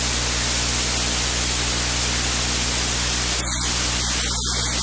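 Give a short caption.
Steady hiss, like static, over a constant electrical hum at about 50 Hz with its overtones. This is recording noise, not a sound from the cooking.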